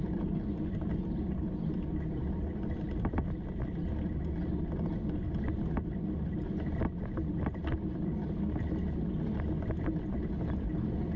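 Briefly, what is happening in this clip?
Steady rumble of a bicycle riding along, with frequent small rattles and knocks throughout.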